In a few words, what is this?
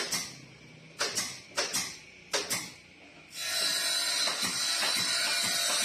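power tool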